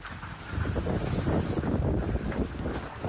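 Wind buffeting the microphone, a dense low rumble while the camera moves, opened by a sharp click. A steady high beep starts just before the end.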